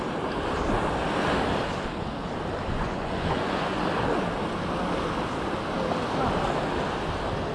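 Sea waves breaking and washing up on the beach, the surf swelling and easing every few seconds, with wind rumbling on the microphone.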